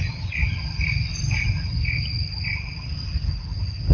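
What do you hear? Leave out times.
Steady high-pitched insect drone, with a run of short chirping calls and a low rumble underneath.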